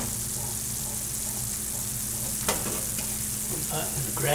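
Butter-cream sauce with pollock roe sizzling in a nonstick frying pan, a steady hiss, with two light clicks. A brief voice-like sound near the end.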